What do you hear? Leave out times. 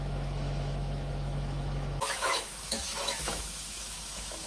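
A large aluminium pot of meat and vegetables cooking on a gas stove under a steady low hum.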